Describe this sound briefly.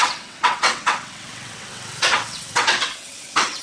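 Steel chisel cutting into a block of wood: a series of sharp, irregular knocks and cracks as chips are split away.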